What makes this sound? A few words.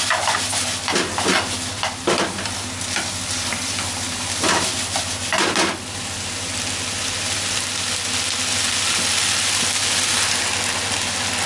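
frying food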